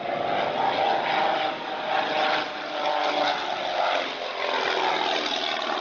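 Propeller airplane engine running steadily in flight, with its pitch gliding slightly in places.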